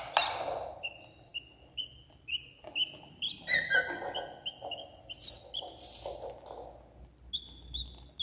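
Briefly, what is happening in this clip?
Budgerigar chicks in the nest box giving trains of quick, repeated high chirps, the begging calls of chicks being fed by a parent, with brief rustling in between.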